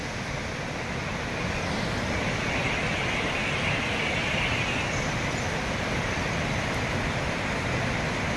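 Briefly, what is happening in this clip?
Steady rush of river water flowing over a broad, shallow rock bed.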